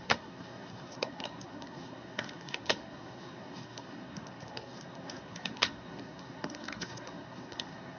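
Foil trading-card packs and cards being handled: scattered light clicks and snaps, about a dozen spread unevenly, with soft rustling between them.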